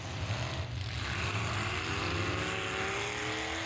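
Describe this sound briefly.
Demolition derby cars' engines running hard together under a steady drone, revved up and down over and over, with a few sharp bangs as the cars crash into one another.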